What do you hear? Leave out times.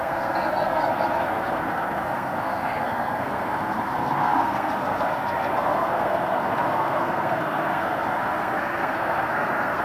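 Steady rushing outdoor background noise, with faint high bird calls a few times.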